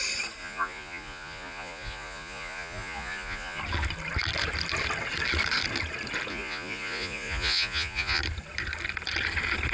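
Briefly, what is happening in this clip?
Underwater sound of scuba divers breathing through their regulators.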